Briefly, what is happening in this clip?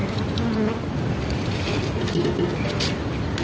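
Clear slime loaded with glitter, sequins and beads being gathered, folded and pressed by hand on a plastic tray: scattered soft sticky crackles and clicks.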